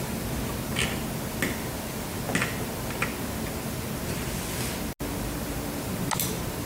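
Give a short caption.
Computer mouse clicks over near silence: a handful of sharp single clicks, with fainter ticks between them.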